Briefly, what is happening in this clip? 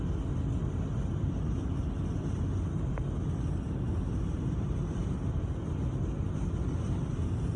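Steady road and wind noise heard inside a car's cabin cruising at high highway speed, a low, even noise of tyres and air.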